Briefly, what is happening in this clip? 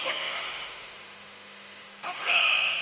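Steady electrical hum from a microphone and public-address system, heard plainly in a pause between a man's amplified phrases.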